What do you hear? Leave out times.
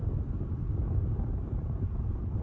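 Porsche engine with a modified exhaust heard from inside the cabin, pulling hard under acceleration with its note rising steadily.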